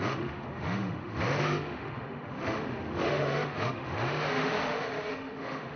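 A Monster Jam monster truck's engine revving up and down several times, its pitch rising and falling as the truck spins donuts on a dirt arena floor.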